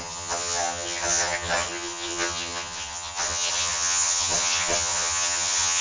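Sliced onions sizzling in hot oil with chopped garlic in a frying pan, stirred with a wooden spoon. There are a few light knocks over the first three seconds; the sizzle grows louder and steadier about three and a half seconds in as the onions take the heat.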